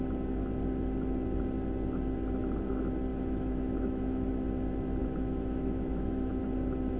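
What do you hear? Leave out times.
Steady electrical hum made of several constant tones over a low drone, unchanging throughout.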